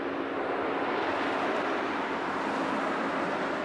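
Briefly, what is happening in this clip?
Jet engines of a heavy widebody airliner running loud.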